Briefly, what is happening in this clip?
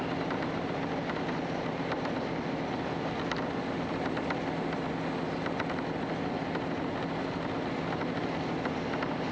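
Cabin sound of a KiHa 31 diesel railcar running along the line: a steady diesel engine drone with wheel and rail noise.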